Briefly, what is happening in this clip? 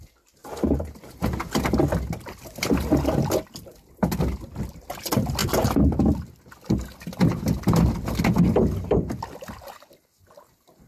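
Irregular splashing and sloshing of water with knocks and rustles of wet netting as a fyke net holding fish is worked at the side of a small boat, in uneven bursts with short pauses between.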